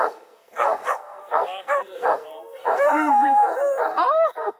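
Redbone Coonhound puppies baying and barking in a run of short calls. Two voices overlap a little after three seconds in, and near the end comes one drawn-out bay that rises and then falls.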